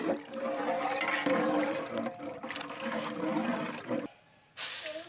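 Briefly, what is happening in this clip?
Boiled-down milk sloshing and swirling as it is stirred in a large pot with a long metal rod, with a few sharp knocks of metal.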